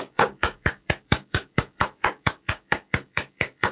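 One person clapping steadily, about four to five sharp claps a second, each clap short with dead silence between them.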